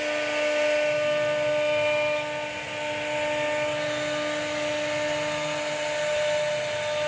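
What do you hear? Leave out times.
CNC router spindle running with a steady high whine as its small carving bit cuts relief patterns into wood.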